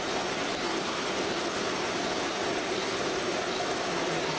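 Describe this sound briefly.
OPP film labelling machine and its jar conveyor running.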